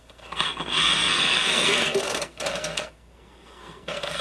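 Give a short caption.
A long draw on a sub-ohm vape atomizer.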